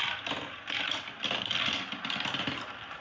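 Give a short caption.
Glass marbles rolling and clattering through a plastic marble-run track, with a dense, uneven stream of small clicks and rattles as they drop down the tubes and circle the funnels.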